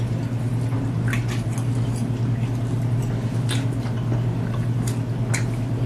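People chewing food at a table. Occasional light clicks of forks on plates come every second or so, over a steady low hum.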